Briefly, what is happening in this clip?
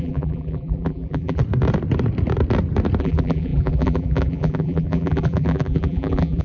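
Aerial fireworks display.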